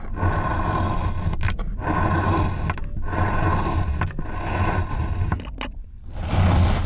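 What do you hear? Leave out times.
A steel chef's knife slicing through a packed roll of kinetic sand, over and over.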